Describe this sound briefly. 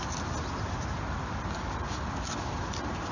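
Serrated knife scraping soil off the stem of a freshly picked porcini mushroom: soft scratchy scraping.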